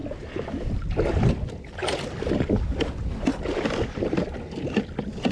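A plastic esky on a jet ski being shut and latched: several sharp knocks and clicks over a low steady rumble of water and wind.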